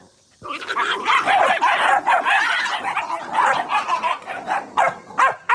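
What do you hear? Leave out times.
Young dogs barking and yipping as they scuffle through a chain-link fence.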